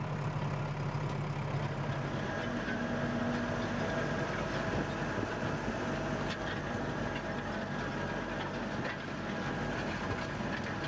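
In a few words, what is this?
tractor engine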